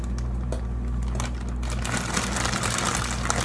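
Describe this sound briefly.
Plastic bag of marshmallows crinkling as it is handled and the marshmallows are tipped out, in irregular spells with two brief pauses, over a steady low hum.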